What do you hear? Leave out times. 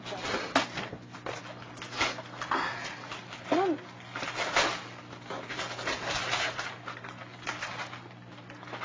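Paper rustling and tearing in irregular crackles as a wrapped gift is unwrapped by hand, with a few short, high-pitched whimpering vocal sounds now and then.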